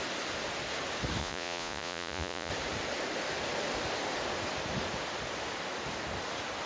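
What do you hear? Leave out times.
Storm surf breaking against a rock jetty, a steady churning wash of waves with strong wind and a few low thumps.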